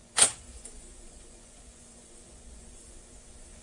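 One sharp mechanical click from a Sony TC-765 reel-to-reel deck's transport control, pressed to start playback of a reference test tape, followed by a low steady hum as the machine runs.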